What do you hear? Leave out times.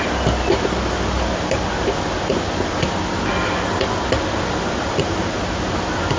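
Small slide switches on a DSO138 oscilloscope kit board clicking as they are flicked between input sensitivity settings: about nine short, sharp clicks at irregular intervals.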